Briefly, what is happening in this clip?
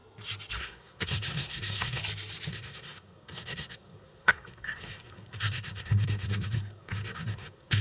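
Chalk pastel held sideways and rubbed back and forth across paper in quick scratchy strokes, coming in several bursts with short pauses between them.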